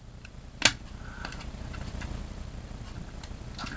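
Fingers prying at the small toothpick slotted into a Tool Logic survival card: one sharp click about a second in, then faint rubbing and a few small ticks.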